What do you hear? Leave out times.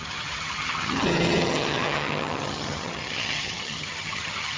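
Small waves breaking and washing up a pebble beach, swelling and ebbing.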